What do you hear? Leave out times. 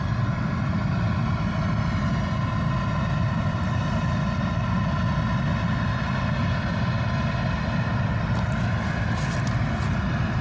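Claas Lexion combine harvester working through standing wheat: a steady drone of engine and threshing machinery with a many-toned hum.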